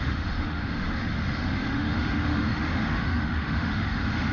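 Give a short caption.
Enduro dirt bike engine running steadily at speed, with heavy wind rumble on the camera microphone.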